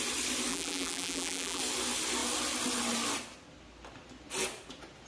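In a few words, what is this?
electric ratchet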